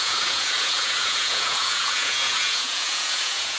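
Angle grinder cutting through the steel tube of an old bicycle bottom bracket shell: a steady hissing grind. Near the end the disc comes off the work and the grinder's high whine falls steadily as it spins down.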